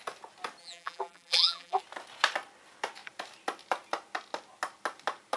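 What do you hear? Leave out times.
A chick inside a pipped chicken egg, hatching and calling.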